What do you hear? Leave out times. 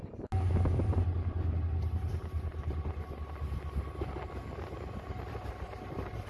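EMD diesel-electric locomotive running under way, heard from the cab: a steady, deep engine drone with a few sharp knocks from the wheels on the rails.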